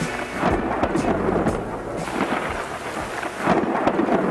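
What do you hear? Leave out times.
Thunderstorm.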